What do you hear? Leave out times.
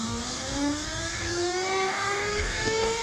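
Zip line trolley pulleys running along the steel cable as a rider comes down the line.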